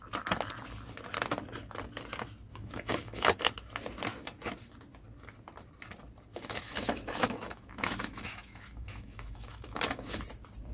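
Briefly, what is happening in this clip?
Paper being folded and creased by hand: irregular crinkling, rustling and sharp crackles as the sheet is pressed into folds.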